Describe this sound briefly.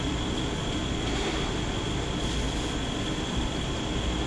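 Steady hiss and low hum of running equipment, with a faint high whine held steady over it.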